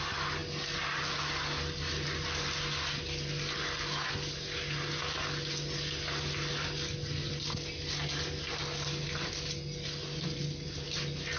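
A hand mixing and squeezing a crumbly dough of ground peanuts, sugar and beaten egg in a glass bowl: a faint, irregular gritty rustling and scraping. A steady low hum sits underneath.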